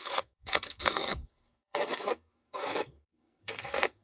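Arc welding crackling in short bursts, about six in four seconds with brief gaps between: tack welds joining square steel tube into a rectangular frame.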